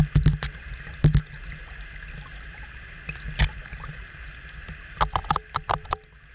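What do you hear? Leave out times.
Rushing water of a shallow rocky stream, steady throughout, with irregular clusters of sharp, loud knocks as an American dipper pecks at the camera right at the lens.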